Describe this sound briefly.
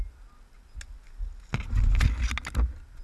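Tree branches and leaves brushing and scraping against a head-mounted camera as a horse carries it under a tree, heard as four rustling bursts.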